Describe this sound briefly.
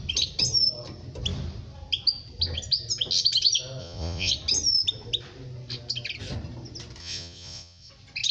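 European goldfinch singing.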